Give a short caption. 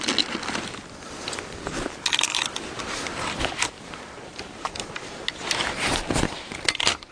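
Irregular close rustling and crackling of dry material, with scattered sharp clicks.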